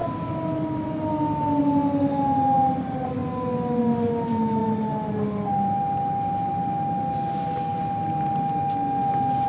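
Electric S-train's traction motors whining as it brakes into a station: several tones fall steadily in pitch, then about five and a half seconds in they switch to one steady held tone, over a low running rumble.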